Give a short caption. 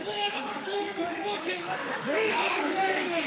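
Many people talking and shouting over one another at once, an agitated jumble of voices with no single speaker standing out.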